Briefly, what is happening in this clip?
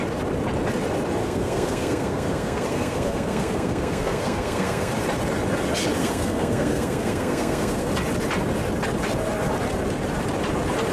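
Steam train running along the track, heard from inside a coach with the window open: a steady rush of wheel and track noise.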